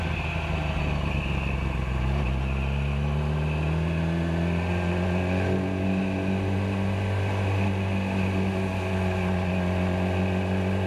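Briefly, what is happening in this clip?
Yamaha R6 sportbike's inline-four engine under way from the rider's position.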